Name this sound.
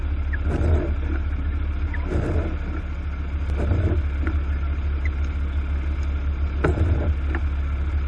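engine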